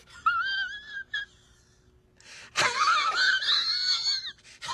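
A man's high, quavering falsetto whine in several broken bursts. The longest and loudest runs from about halfway to near the end.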